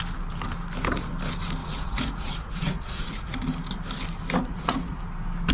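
Filleting knife cutting and scraping through fish on a board: a run of short, irregular scrapes and taps over a steady low hum.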